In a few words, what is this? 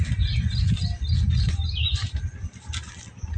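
tractor engine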